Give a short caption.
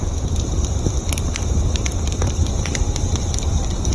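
Campfire crackling: faint, irregular sharp pops of burning wood.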